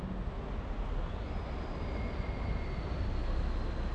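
Steady urban street noise, a low rumble of traffic, with a faint high tone that slowly falls in pitch through the second half.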